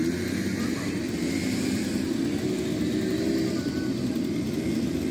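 Quad bike (ATV) engines running, the pitch wavering up and down a little as they rev.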